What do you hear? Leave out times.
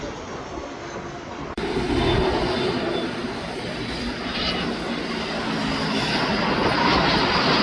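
Jet aircraft engine noise from edited plane-spotting clips.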